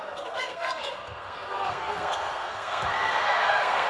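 Sharp smacks of a volleyball being served and played during a rally, over indoor arena crowd noise that swells toward the end.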